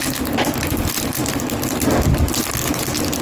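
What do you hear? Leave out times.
Plastic wrapper of a wafer biscuit pack crinkling and crackling as fingers pick and pull at its crimped end seal to tear it open.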